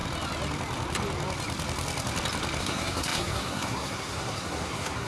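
Vintage McCormick baler at work, its own engine and the towing Massey tractor running steadily, with a few sharp knocks from the machinery.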